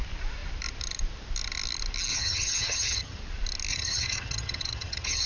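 Fishing reel ratcheting in bursts of rapid high-pitched clicking while a hooked fish is being played and tired out. The longest burst lasts about a second and a half, and shorter stuttering bursts come near the end.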